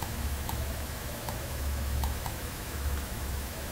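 Computer mouse clicking faintly as PDF pages are moved through: about six sharp, irregularly spaced clicks over a low hum.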